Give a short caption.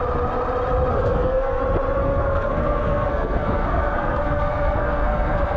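Aniioki A8 Pro Max e-bike's electric motor whining under throttle, the whine rising slowly in pitch as the bike speeds up, over a steady low rumble of wind and road noise.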